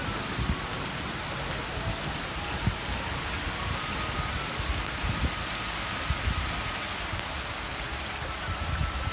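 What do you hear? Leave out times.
Heavy downpour: a steady hiss of rain falling on puddled ground and tree foliage, with irregular low rumbles underneath.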